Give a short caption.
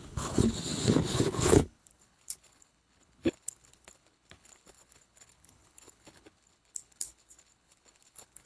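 Paper and plastic packaging around a watch bracelet crinkling and tearing as it is pulled out by hand.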